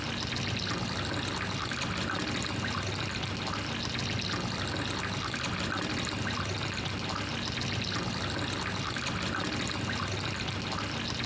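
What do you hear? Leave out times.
Water trickling steadily from a thin hose onto wet sand, pumped by a toy water pump, with light ticks now and then.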